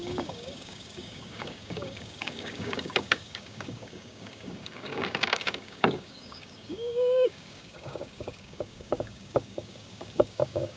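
Hollow plastic hull of an empty Nucanoe Frontier 12 kayak knocking and clicking under a person's feet as he stands on its edge and rocks it, with water sloshing against the hull about five and a half seconds in and a short rising squeak soon after.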